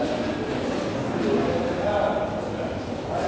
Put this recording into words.
The Underground station, trains comming and going, and sometimes it´s amazingly silent!